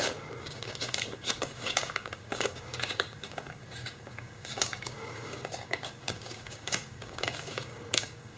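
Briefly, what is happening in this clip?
Tissue foil (kitchen foil bonded to tissue paper) crinkling in the hands as a flap is reverse-folded and pressed flat: quiet, irregular little crackles.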